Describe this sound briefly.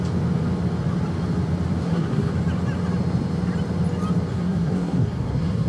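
Heavy diesel engine of a mobile crane running steadily under load while it holds a precast concrete bridge beam.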